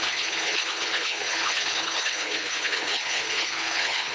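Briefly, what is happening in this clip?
Handheld electric power tool cutting and notching a metal tube.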